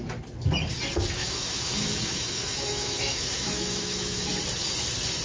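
Kitchen sink faucet turned on about a second in and running steadily, the water splashing over gloved hands as they are washed under it. A couple of light knocks come just before the water starts.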